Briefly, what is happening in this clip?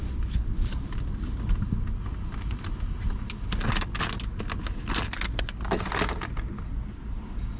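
Metal clinks and jingling from a dog's leash and collar, with light scuffs, as a border collie shifts and steps about on a mattress.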